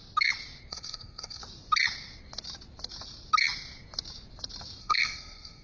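Male superb lyrebird singing in courtship display: four loud, sharp calls about a second and a half apart, over a steady high hiss.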